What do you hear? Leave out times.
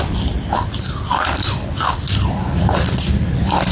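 Thick slate pencil being bitten and chewed right at the microphone: a run of sharp, irregular crunches as the pencil is broken and ground between the teeth, with pasty chewing in between.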